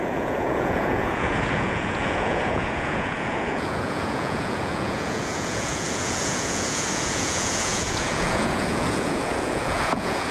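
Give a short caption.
Whitewater rapids rushing steadily and loudly around a kayak, with water and air buffeting the microphone.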